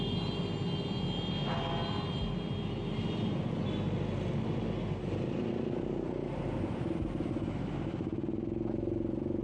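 Street traffic with a motorcycle engine running close by, growing louder over the last few seconds as it comes up.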